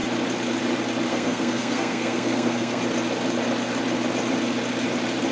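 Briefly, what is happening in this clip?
Metal lathe running steadily, with a steady motor and gear hum, while the tool turns down a metal arbor blank held in a four-jaw chuck.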